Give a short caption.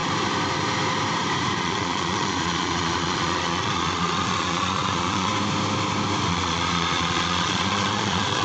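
BIMO rice combine harvester's diesel engine running steadily as the machine crawls on its tracks through deep, sticky paddy mud, harvesting rain-flattened rice.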